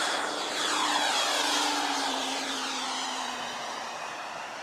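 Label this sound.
model airplane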